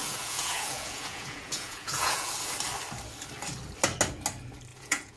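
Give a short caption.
Chicken keema and potatoes sizzling in oil in a stainless steel saucepan while a metal spoon stirs them.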